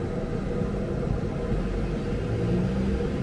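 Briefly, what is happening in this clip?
Fokker 50 turboprop engine running at the stand, heard from the flight deck during engine start.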